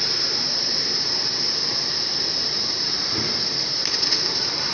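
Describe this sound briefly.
TIG welding arc on steel socket extensions, a steady high-pitched hiss.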